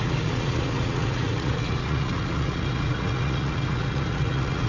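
Belt-driven PE-100x150 jaw crusher running steadily under load off its single-cylinder engine, with a fast, even pulse from the engine, while crushed rock chunks out of the discharge chute.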